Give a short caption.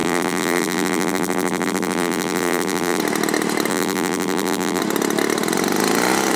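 The propeller engine of a large-scale radio-controlled Cessna runs steadily at low throttle while the model taxis.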